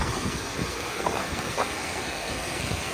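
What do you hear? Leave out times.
Steady rushing wind.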